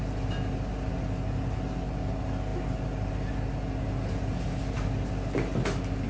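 Steady low machine hum of several fixed tones, like an appliance motor running. About five and a half seconds in, a few light knocks as containers are set down on the table.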